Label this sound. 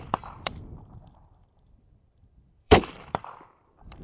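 rifle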